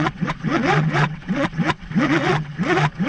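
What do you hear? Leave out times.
Turnigy 3974-2200KV brushless motor of a Graupner Mega Dragstar III RC boat whining at speed, its pitch rising and falling with the throttle.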